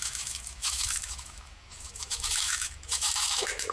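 Coarse rock salt sprinkled from a small plastic tub onto soft drained curd cheese: a faint, crisp, grainy rustle in a few short spells.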